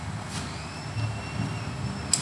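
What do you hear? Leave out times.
Computer mouse clicks.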